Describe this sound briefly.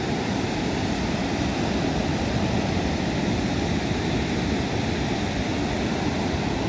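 Steady wash of ocean surf, low waves breaking and spreading over shallow water.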